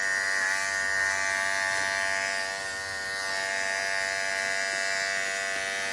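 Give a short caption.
Wahl Bravura cordless clipper fitted with a 6 mm comb, running with a steady buzz while trimming a Maltese's leg coat.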